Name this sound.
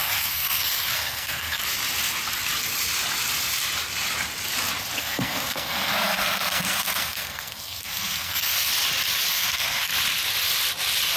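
trowel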